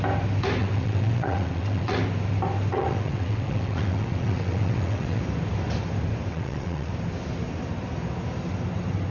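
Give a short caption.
Steady low mechanical hum.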